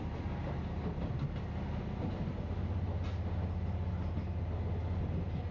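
Diesel engine of a KiHa 40 series railcar running steadily under power as the train pulls away and gathers speed, heard from inside the passenger cabin along with the wheels on the rails. The engine's low throb swells slightly about halfway through.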